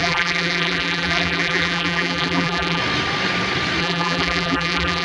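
Heavy quarry machinery running steadily: an even diesel engine drone with a thin, steady high whine on top.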